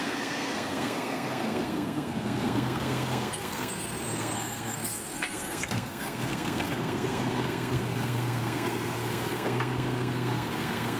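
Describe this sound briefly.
Peterbilt garbage truck with a McNeilus body: its diesel engine idles steadily.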